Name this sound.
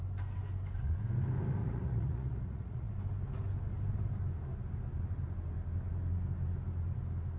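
truck engine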